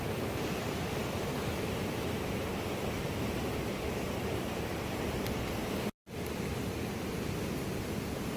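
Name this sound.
river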